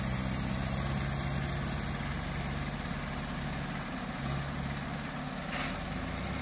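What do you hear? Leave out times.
Diesel tractor engine running steadily, its pitch shifting slightly a couple of times.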